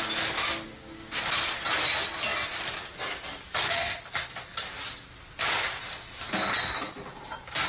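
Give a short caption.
Irregular clatter and clinks of dishes, glass and utensils being handled, as someone rummages through kitchen things, with some sharp knocks among them.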